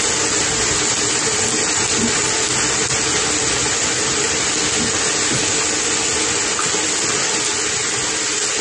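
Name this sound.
sizzling food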